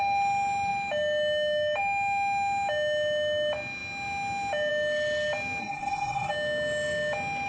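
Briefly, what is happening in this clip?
Railroad level-crossing warning alarm sounding a steady, repeating two-tone high-low chime.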